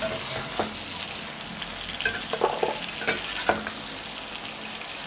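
Slit whole brinjals sizzling steadily in hot sesame oil in a nonstick pan, with a few light knocks and scrapes from a perforated steel ladle stirring them and lifting them out.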